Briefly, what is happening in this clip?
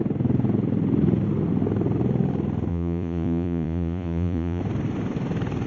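Military aircraft engines and propellers running on the ground as one loud, steady drone.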